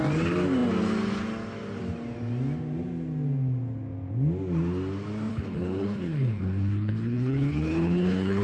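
Rally car engine revving hard through the gears, its pitch dropping at first, then rising and falling in several short swoops, and climbing in one long rise over the last couple of seconds.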